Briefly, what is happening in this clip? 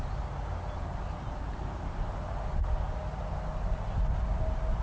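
Golf iron striking a ball.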